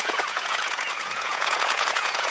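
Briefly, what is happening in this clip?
A large flock of red knot bathing: a dense, steady chatter of many calls mixed with splashing.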